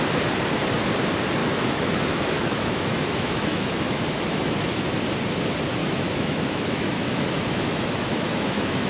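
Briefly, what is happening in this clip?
Steady roar of the Iguazu Falls.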